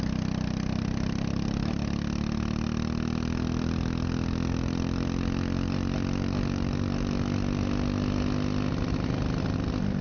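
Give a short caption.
Briggs & Stratton LO206 single-cylinder four-stroke kart engine at race pace, heard onboard.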